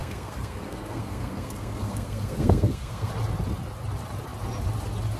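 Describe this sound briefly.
Heavy rain falling steadily, with scattered sharp taps and a steady low hum underneath.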